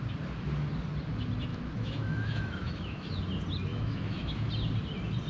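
Songbirds chirping and calling, many short high notes and quick falling whistles scattered throughout, over a steady low hum.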